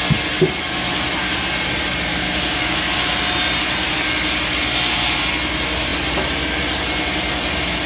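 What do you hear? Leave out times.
Shengong MJY142U-35 multi-blade rip saw running steadily and ripping log cants into boards, a steady motor hum under the hiss of the blades in the wood.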